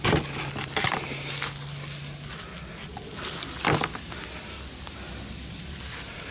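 A few short knocks as grilled racks of ribs are set down on a plastic cutting board and a knife and fork work on them, the loudest about three and a half seconds in.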